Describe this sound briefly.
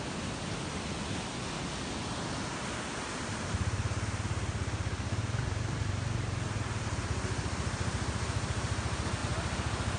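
Meltwater stream rushing steadily as it runs out from under a snow avalanche cone.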